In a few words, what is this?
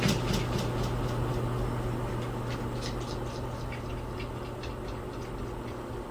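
fabric rustling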